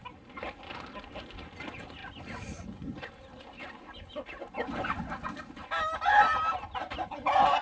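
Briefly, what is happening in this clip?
A flock of Cheonggye chickens clucking.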